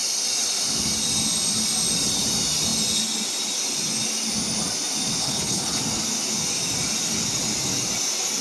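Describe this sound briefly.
CRH380AL high-speed train running slowly alongside the platform as it brakes to a stop: a steady high-pitched hiss or squeal from brakes and wheels over an uneven rumble of wheels on the rails.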